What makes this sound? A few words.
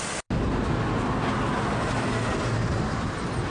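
fountain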